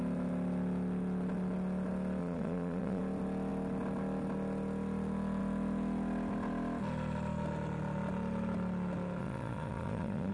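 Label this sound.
motorcycle engine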